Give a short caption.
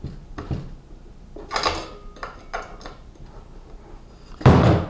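Hand tools and small metal hardware clinking and knocking against a wooden workbench while a nut is held with a socket and driven on with a screwdriver. Scattered clicks and knocks.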